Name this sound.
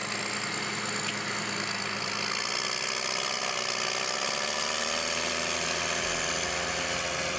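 tractor engine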